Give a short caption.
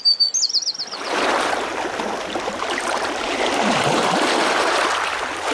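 Waves washing in with slow swells.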